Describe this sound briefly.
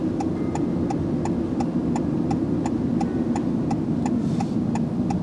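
A car's turn-signal indicator ticking steadily inside the cabin, over the low rumble of tyres on the road.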